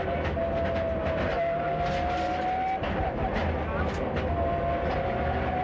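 Rally car engine heard from inside the cabin, pulling hard on a twisty tarmac stage. Its pitch climbs steadily and dips briefly a few times as the driver changes gear or lifts for corners, over a heavy low drone of engine and road noise.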